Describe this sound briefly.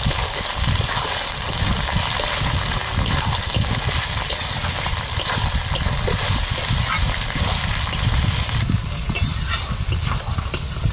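Pieces of goat liver sizzling as they fry in hot mustard oil with browned onions in a metal kadai, a metal spatula scraping and stirring them against the pan.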